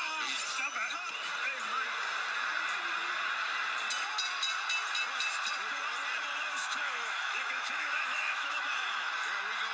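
Boxing arena crowd noise: a steady din of many spectators' voices throughout, with no single voice standing out.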